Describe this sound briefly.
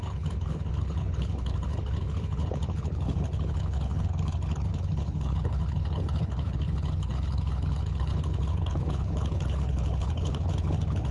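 406 cubic-inch small-block Chevy V8 in a Chevrolet Nova idling with a steady, loud low exhaust rumble.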